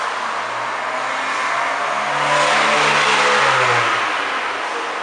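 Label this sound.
engine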